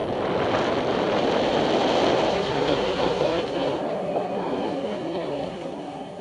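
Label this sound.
wind noise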